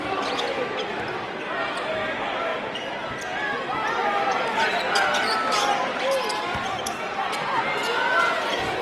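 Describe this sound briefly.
A basketball dribbled on a hardwood gym floor over a crowd's chatter and shouts, with short sharp ticks of bounces and sneaker squeaks.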